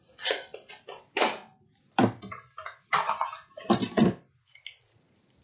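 Cardboard box packaging being torn open and handled by gloved hands as a cream tube is taken out: a series of short crinkling rustles, with a couple of duller knocks about four seconds in.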